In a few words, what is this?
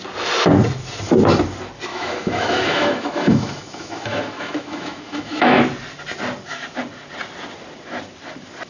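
hand saw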